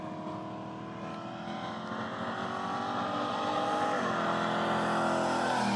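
Car engine running at high revs as the car speeds down the road, getting louder, then dropping in pitch as it passes near the end.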